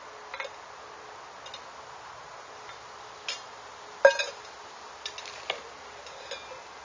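Zebra stainless steel camping pot and its parts being handled: scattered metal clinks and knocks, the loudest a sharp clink about three and a half seconds in.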